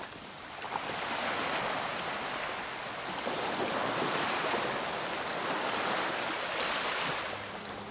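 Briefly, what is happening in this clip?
Sea waves breaking and washing onto a sand and shingle beach, rising and falling in several surges.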